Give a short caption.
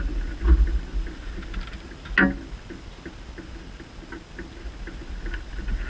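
Close handling noise from a match angler's pole and tackle on the seat box.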